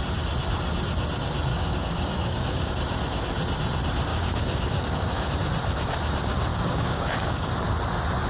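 Steady, high-pitched buzzing of cicadas over a low background rumble, with a couple of brief clicks near the end.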